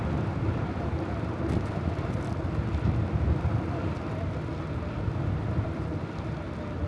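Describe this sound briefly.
Wind buffeting the microphone of a camera on a moving bicycle: a low, uneven rumble that swells and falls back.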